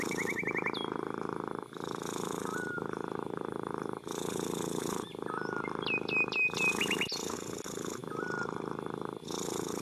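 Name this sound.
cat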